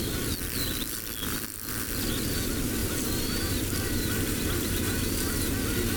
Green Ln, Malton, UK - bee swarm ...
bee swarm ... xlr SASS on floor to Zoom F6 ... this according to a local bee keeper was a swarm ... the bees were smeared on the outside of the hive ... he said the queen would be in the middle of the mass ... they had swarmed as the hive might have been too small for the colony ..? the combs were full ..? the old queen had died ..? the new queen had killed her siblings ... would then having a mating flight before being led to a new site ... the first three minutes have the swarm buzzing in waves ... before general bee swarm buzzing ... some sounds are specific to the queens ... called quacking and tooting ... one sound is to quiet the swarm so the other queen can be located and stung to death ...
England, United Kingdom, 8 July 2020, 07:00